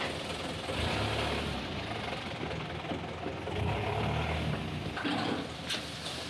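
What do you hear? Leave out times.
A motor vehicle engine running steadily, with a few sharp knocks over it.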